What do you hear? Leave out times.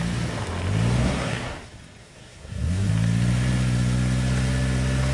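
Suzuki Jimny Sierra (JB43) 1.3-litre four-cylinder engine pulling over a rocky off-road section.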